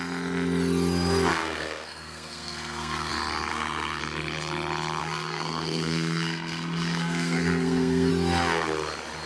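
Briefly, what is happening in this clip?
Align T-REX 600E electric RC helicopter flying aerobatics, its rotor blades and motor giving a steady whirring hum. The pitch shifts a few times and the sound sweeps and wavers as the helicopter moves about the sky.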